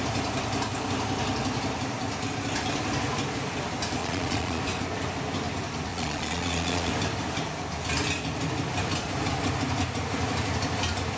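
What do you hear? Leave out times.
1958 Chevrolet engine running at idle through its new custom exhaust, a steady low-pitched sound, as the car begins to back out.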